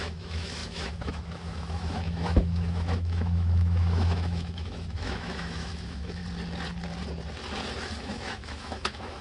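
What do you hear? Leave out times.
Sponges soaked in a creamy dish soap and baking soda paste squeezed and pressed by gloved hands, giving repeated wet squishing of foam. A few sharp clicks stand out, and a faint low hum runs underneath for most of it.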